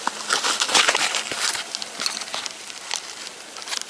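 Scattered plastic clicks and scrapes from a Bianchi UM84 military holster being handled as its belt clip is worked out from the bottom of the holster body, with one sharper click about three seconds in.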